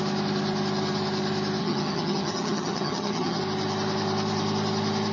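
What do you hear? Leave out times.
Robinson R44 helicopter running on the pad, its piston engine and two-bladed rotor spooling up to take-off power.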